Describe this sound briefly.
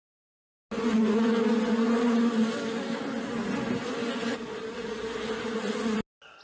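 Honeybees buzzing densely at a hive entrance.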